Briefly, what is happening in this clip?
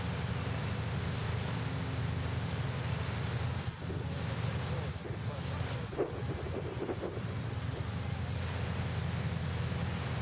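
Steady low drone of a river boat's engine under way, with wind buffeting the microphone.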